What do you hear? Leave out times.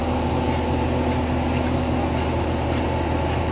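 Engine of a mobile crane running steadily while it holds a hoisted load, a constant low hum with a few steady tones above it.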